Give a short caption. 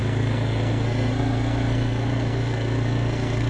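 Yamaha Bear Tracker 250 quad's single-cylinder four-stroke engine running steadily, pulling the quad uphill along a gravel track at an even pace.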